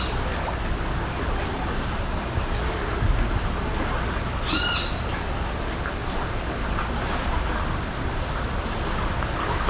Soundscapes > Nature
Birds near a jungle stream (with Montezuma oropendola)
A small stream in the jungle near Boca Tapada, Costa Rica. Birds are singing, the wind is rustling in the trees, and at #0:43 you can hear a Montezuma oropendola. Recorded with an Olympus LS-14.
bird, birds, birdsong, flow, jungle, montezuma, oropendola, stream, water